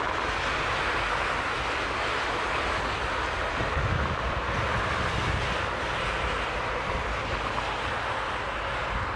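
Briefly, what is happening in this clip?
Airbus A300-600ST Beluga's two General Electric CF6-80C2 turbofans running at low power as the aircraft taxis: a steady rushing hum, with wind buffeting the microphone low down.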